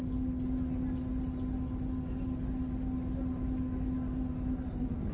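A ferry's diesel engines running steadily: a constant rumble with a steady hum. Near the end comes one short, loud knock.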